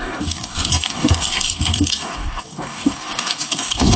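Small metallic clicks and jingles as fishing pliers work a lure's treble hooks loose from a peacock bass's mouth, with one loud thump about three and a half seconds in.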